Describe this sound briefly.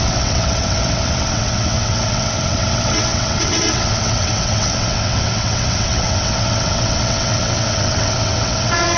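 Sumitomo 165 excavator's diesel engine running steadily as the machine works its way up onto a lowbed trailer.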